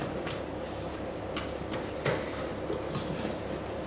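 A spatula folding icing sugar into stiff meringue in a stainless steel mixing bowl: soft scraping with a few light knocks against the bowl, the clearest a little past halfway.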